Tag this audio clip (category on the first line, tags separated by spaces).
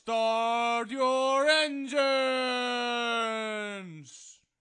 Speech > Solo speech
man yelling race voice male